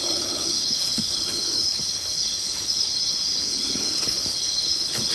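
Night-time rainforest insect chorus: a steady, high-pitched shrill of many insects, with a few faint taps.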